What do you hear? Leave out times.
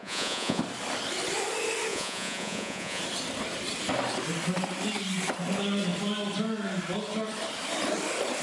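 Radio-controlled monster trucks racing on a concrete track.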